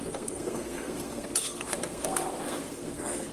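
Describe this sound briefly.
A metal ladle clinking a few times against a metal soup pot over the steady bubbling of soup simmering on the stove.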